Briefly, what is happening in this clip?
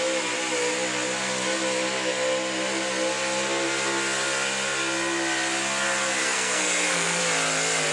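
Modified gas V8 of an altered 4x4 pickup running flat out at high, nearly steady revs while pulling the sled under full load.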